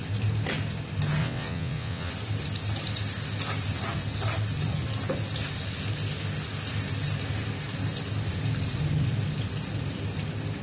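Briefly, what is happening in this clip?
Prawns frying in hot oil in a pan, a steady sizzling hiss.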